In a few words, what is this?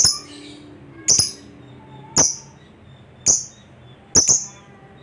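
lovebird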